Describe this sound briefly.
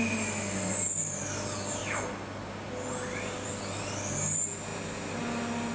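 NORTE VS 500 Speed vertical machining center running, a high machine whine over a steady mechanical hiss.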